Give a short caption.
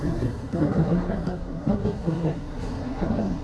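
Electric commuter train running between stations, heard from inside the rear cab: a steady low rumble of the wheels on the rails.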